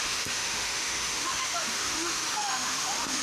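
Steady rushing of a small waterfall pouring into a rock pool, with faint voices in the background.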